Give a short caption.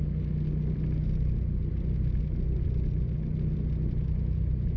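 Motorcycle engine running at a steady cruising speed, its drone holding nearly one pitch, over a continuous low rumble of tyres on a gravel road and wind.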